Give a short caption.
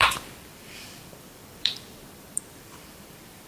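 A glass nail polish bottle being handled and opened.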